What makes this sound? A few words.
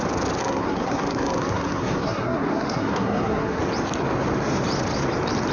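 birds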